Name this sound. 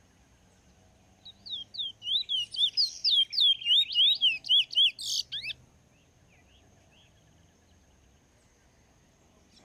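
songbird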